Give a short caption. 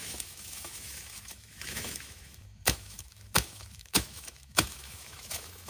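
Sharp chopping strokes of a blade, seven in all.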